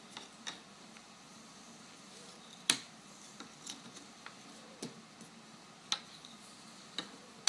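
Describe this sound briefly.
Jigsaw puzzle pieces being picked up, set down and pushed together on a wooden tabletop by a small child's hands: scattered, irregular light clicks and taps, about a dozen.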